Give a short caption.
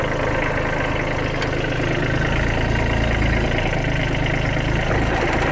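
Kubota A211N mini tractor's diesel engine running with its rear rotavator turning.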